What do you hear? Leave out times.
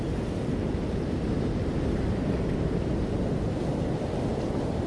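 Heavy surf from giant breaking waves and whitewater, a low, steady rush with wind buffeting the microphone.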